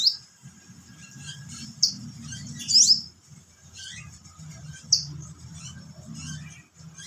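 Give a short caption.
Sogok ontong bird calling.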